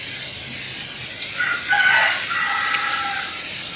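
A rooster crowing once, a single call of nearly two seconds starting just before halfway through.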